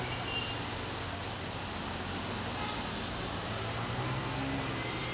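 Vehicles wading through floodwater: a steady low engine hum under a constant hiss of traffic noise.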